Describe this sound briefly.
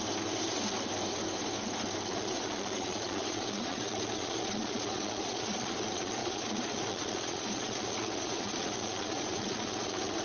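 Ryobi small offset printing press running steadily, with a continuous even mechanical clatter from its rollers and paper-feed mechanism. It is running smoothly while printing.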